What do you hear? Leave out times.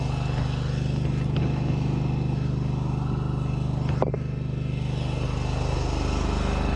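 A large engine running steadily.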